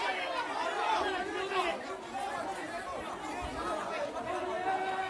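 Several people talking at once, their voices overlapping into a steady chatter.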